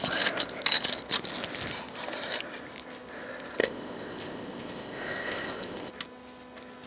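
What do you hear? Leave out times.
A scissor jack and a wooden block being handled and set in place under the motorcycle.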